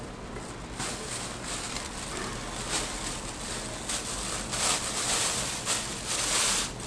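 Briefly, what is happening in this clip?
Thin plastic bag rustling and crinkling as it is handled and opened.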